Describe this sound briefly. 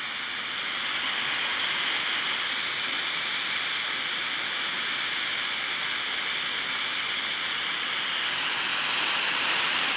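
Steady hiss of gas torch flames: an HHO (oxyhydrogen) water torch and a butane micro torch burning against a steel plate. The hiss shifts in level a few times.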